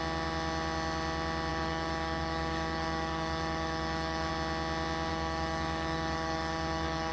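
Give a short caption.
The motor and propeller of a small aircraft carrying the camera, running at a constant setting: a loud, steady drone with several fixed tones.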